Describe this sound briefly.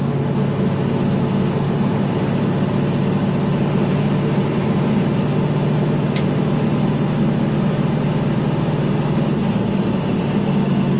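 International 4600 dump truck's 7.3 IDI non-turbo V8 diesel running steadily under load while the truck drives with about 8 tons aboard.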